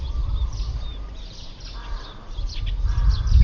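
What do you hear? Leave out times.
Outdoor daytime ambience of a steady, high, continuous insect drone with scattered short bird chirps.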